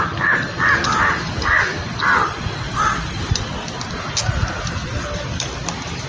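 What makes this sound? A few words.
crow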